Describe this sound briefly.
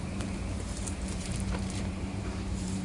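Octopus and shrimp sizzling on a hot grill mat, with scattered small crackles and pops. A steady low hum runs underneath.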